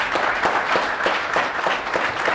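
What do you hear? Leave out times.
Audience applauding: many hands clapping at once.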